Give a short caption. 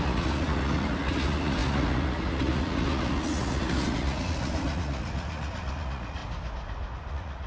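Empty autorack cars of a freight train rolling past on the rails.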